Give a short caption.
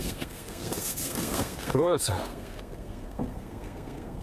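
Electric power sliding door of a Honda Stepwgn Spada minivan running.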